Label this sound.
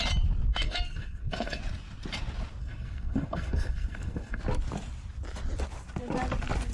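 shovel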